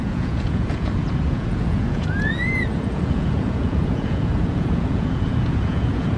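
Steady low rumble of wind on the microphone, with one short high call about two seconds in that rises and then falls.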